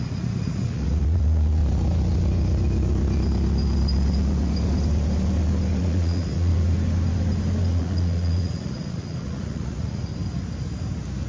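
A low rumble that starts about a second in and eases off near the end, over a faint steady high-pitched hum.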